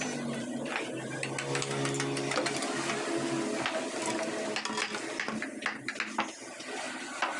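Woodcarving chisel working a wooden panel by hand: a run of sharp clicks and knocks as the blade cuts and pries out chips, over a low hum that fades out about halfway through.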